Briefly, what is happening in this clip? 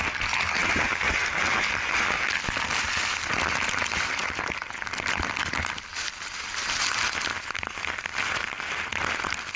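Whitewater churning and splashing around a kayak at the base of a waterfall, close on the microphone: a steady rushing hiss full of small splashes and crackles.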